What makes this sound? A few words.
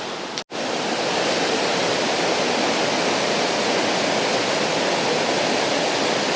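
river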